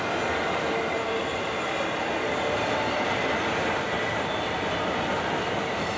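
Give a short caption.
Double-stack intermodal freight cars rolling past in a steady rattle and rumble of steel wheels on rail, with faint high wheel squeals now and then.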